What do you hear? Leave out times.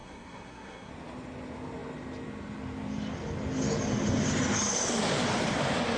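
High-speed maglev train approaching and rushing past.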